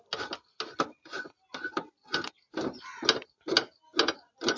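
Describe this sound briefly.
12 mm T-wrench working the seat bolt on a Honda CD-70 motorcycle's seat rail.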